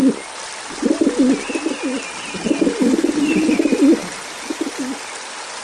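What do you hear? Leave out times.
Rock pigeons cooing.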